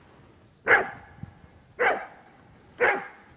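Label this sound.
dog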